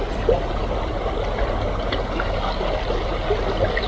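Small river flowing over shallows: a steady, even wash of running water, with a few faint ticks.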